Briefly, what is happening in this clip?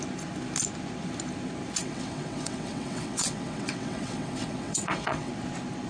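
Small metal parts of a miniature 1911 pistol keychain model clicking and tapping as it is taken apart by hand: about eight short, sharp clicks spread out, some in quick pairs.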